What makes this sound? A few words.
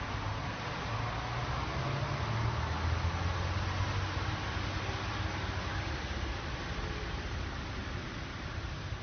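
rain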